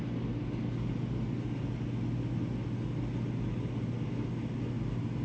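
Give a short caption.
Steady low mechanical hum with a haze of air noise, from shop equipment running while a compressed-air powder-coating gun sprays.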